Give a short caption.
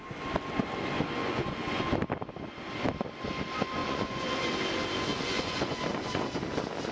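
Twin-engine widebody jet airliner climbing out at takeoff thrust.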